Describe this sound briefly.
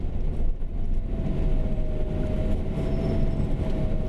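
A city bus running through town, heard from inside: a steady low rumble with a drive whine that rises and falls in pitch as the bus speeds up and slows.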